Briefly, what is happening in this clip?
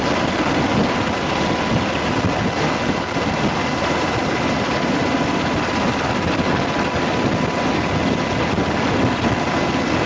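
AH-64 Apache attack helicopter's engines and rotor running steadily, a constant noise with a thin, steady high whine over it.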